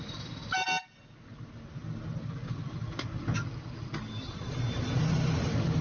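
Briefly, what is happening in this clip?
Truck driving on a rough, potholed road: steady engine and road rumble with a few sharp knocks as it jolts.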